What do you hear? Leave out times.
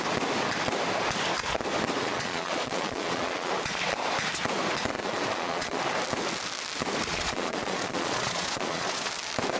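Fireworks display: a continuous rapid stream of sharp bangs and crackling from aerial shells bursting and comets rising.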